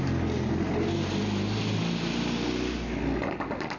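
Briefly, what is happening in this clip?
Race car engines idling in a pit lane, the pitch wavering with light blips of the throttle.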